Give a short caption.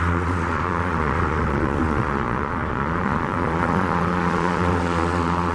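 Road traffic: a steady rush of tyre and engine noise.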